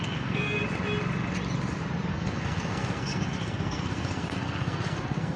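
An engine running steadily with a fast, low chugging pulse.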